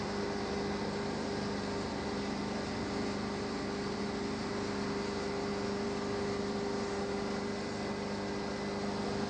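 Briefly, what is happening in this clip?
Rotary carpet-cleaning extractor working across carpet: its electric motor spins the cleaning head while suction pulls through the attached vacuum hose. It makes a steady mechanical hum with a hiss of rushing air.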